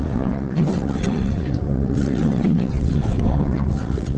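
Chef's knife slicing raw seafood into thin sashimi strips on a wooden cutting board: a series of light knife taps against the board over a steady low rumble.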